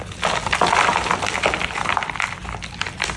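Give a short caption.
Reformed gym chalk blocks being crushed by hand in a plastic tub: crisp crunching and crumbling as the triangles break down into crumbs and powder.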